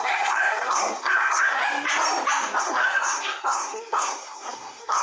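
Dog barking over and over in quick, short barks, about three a second.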